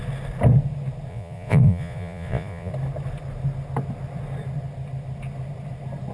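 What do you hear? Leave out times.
2011 Subaru WRX's turbocharged flat-four idling steadily.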